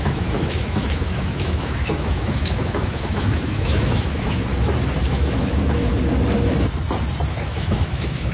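Steady rain pattering: an even hiss with many scattered small drip ticks, easing slightly about six and a half seconds in.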